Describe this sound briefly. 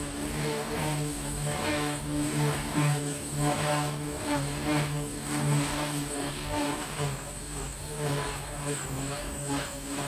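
Align T-Rex 300X electric RC helicopter in flight: the steady beat of the main rotor with a high, thin motor whine. The pitch swells and dips several times as it manoeuvres.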